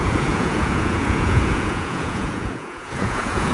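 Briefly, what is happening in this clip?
Small ocean waves washing up onto a sandy shore, the surf swelling and easing as each wave runs in and draws back. Wind buffets the microphone with a low rumble.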